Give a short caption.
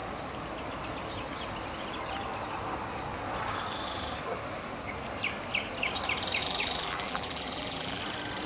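A steady, high-pitched chorus of crickets and other insects.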